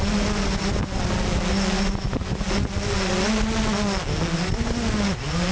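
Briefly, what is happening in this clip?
Blade 350QX quadcopter's four brushless motors and propellers droning steadily in a hover, heard from a camera mounted under the craft.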